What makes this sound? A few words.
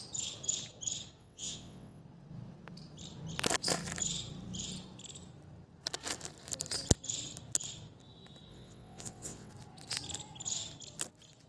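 chirping animal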